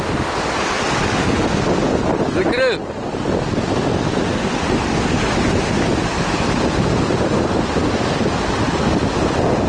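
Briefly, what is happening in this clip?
Steady wind buffeting the microphone over breaking surf and waves washing up the beach.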